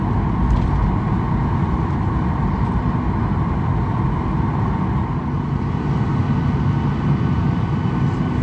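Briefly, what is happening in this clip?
Cabin noise of a Boeing 737-800 taxiing after landing: a steady hum and rumble from its CFM56-7B engines at idle thrust.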